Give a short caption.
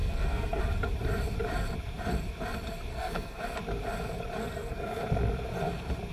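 Water rushing along the hull of a Young 88 keelboat sailing hard and heeled, mixed with wind buffeting the camera microphone.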